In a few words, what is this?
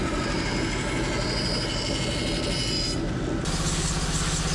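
bandsaw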